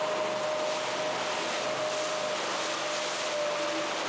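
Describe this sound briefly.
Jetboat engine and water jet running steadily at speed, a continuous whine that wavers slightly in pitch, over the hiss of rushing river water.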